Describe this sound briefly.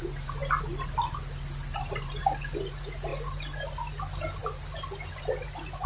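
Small stream trickling and gurgling faintly.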